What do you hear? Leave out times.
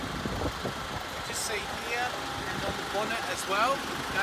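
Mitsubishi Pajero engine idling steadily with the bonnet open.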